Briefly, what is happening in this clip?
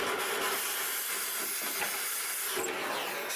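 Oxy-fuel cutting torch hissing steadily as its flame works on rusted exhaust flange nuts and studs.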